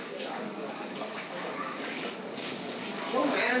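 Indistinct background talk of people in the room, with one voice growing louder and clearer near the end.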